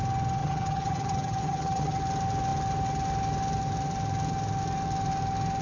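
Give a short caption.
Cockpit noise of a Sikorsky S-76 twin-turbine helicopter in flight.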